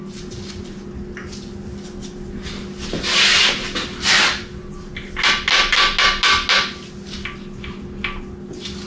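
Hand work on a bare engine block during a bottom-end rebuild: two soft rustling swells, then a quick run of about ten sharp clicks in a second and a half as parts are worked onto the crankshaft, over a steady low hum.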